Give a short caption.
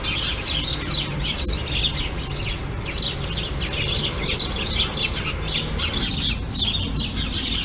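Small songbirds chirping and twittering: many short, high chirps overlapping almost without pause, easing off briefly a couple of times.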